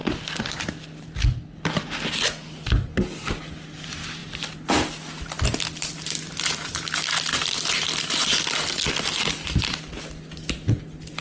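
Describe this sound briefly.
Plastic and foil wrapping on sealed baseball card boxes and packs being torn open and crinkled.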